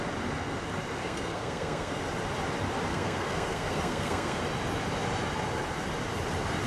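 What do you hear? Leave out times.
A passenger train passing close by, with a steady rush of wheels on rails.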